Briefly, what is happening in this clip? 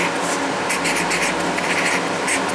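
Someone writing by hand: many short, irregular pen strokes in quick succession.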